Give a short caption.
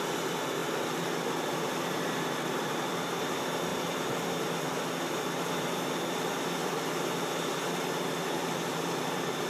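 Gleaner combine running steadily under load while its unloading auger empties wheat into a grain truck: an even machinery noise with a faint high whine through most of it.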